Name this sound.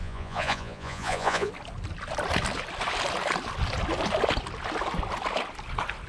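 water lapping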